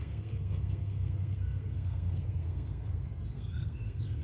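Birds chirping in short whistled notes over a steady low rumble, with a quick run of rising and falling whistles near the end.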